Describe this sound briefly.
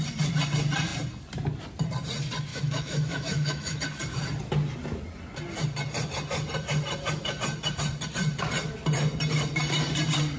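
Farrier's rasp filing a horse's hoof cast in quick, repeated back-and-forth strokes, the casting material not yet fully cured. The strokes come in runs with brief pauses between them.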